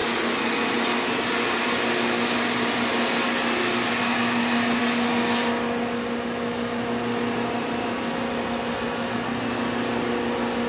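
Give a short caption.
Ship's provision-plant refrigeration machinery running, mainly the large compressor: a loud steady hum with a firm low tone.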